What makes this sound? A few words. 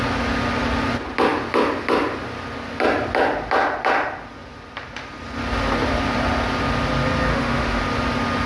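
hammer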